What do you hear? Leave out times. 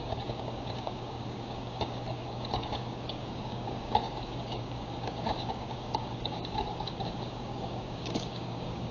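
Small tools and parts being handled on a workbench during a power bank repair: scattered light clicks, taps and rustles.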